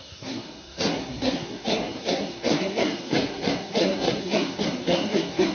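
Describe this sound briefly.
LNER Q6 0-8-0 steam locomotive No. 63395, a two-cylinder engine, working steam.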